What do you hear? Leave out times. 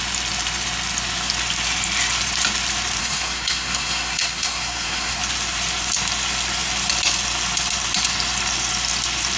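Marinated chicken pieces sizzling in hot oil in a nonstick frying pan as they are laid in one by one, a steady sizzle with scattered sharp clicks and pops.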